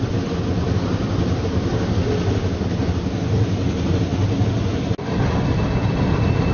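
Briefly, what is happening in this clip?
Shay geared steam locomotive running close by, working hard while pushing the train uphill, a steady loud mix of exhaust and running gear.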